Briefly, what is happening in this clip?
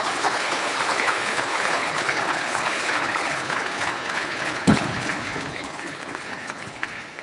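Audience applauding.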